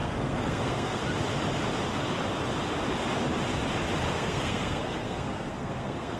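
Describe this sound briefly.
Sea waves breaking and washing over large shoreline boulders.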